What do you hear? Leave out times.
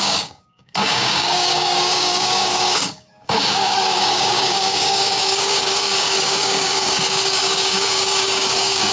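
Tribest personal blender's motor running, blending a fruit smoothie in its jar.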